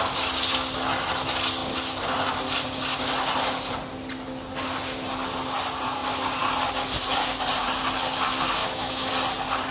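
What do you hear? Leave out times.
Pressure washer jet hissing as it sprays water onto a motorcycle, the spray spattering off the bodywork and wheel.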